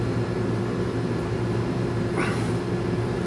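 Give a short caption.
Steady low hum.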